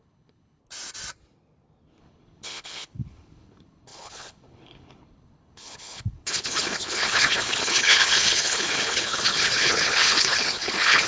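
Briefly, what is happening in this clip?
Compressed-air blow gun blasting air through a bank of Honda VFR400 carburettors to clear dirt from blocked jets and passages.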